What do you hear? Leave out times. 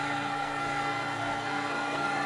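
Milling machine spindle running with an end mill taking a light climb-milling cut, about two thousandths deep, around the pivot area of a metal folding-knife liner: a steady hum with a steady high whine over cutting noise.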